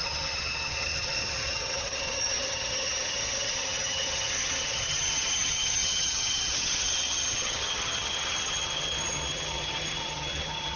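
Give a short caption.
British Rail InterCity 125 (HST) with its Class 43 power car moving off.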